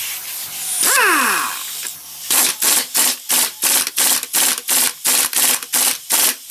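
Impact gun running a strut top nut down onto the shaft. About a second in it gives a short spin whose pitch falls away. Then it fires in short bursts, about three a second, as it hammers the nut tight.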